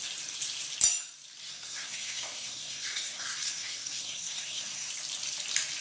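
Stuffed mussels deep-frying in hot oil: a steady sizzle with small scattered crackles and pops. A sharp click sounds about half a second in.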